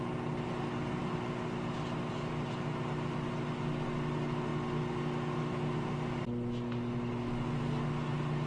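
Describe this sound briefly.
Microwave oven running.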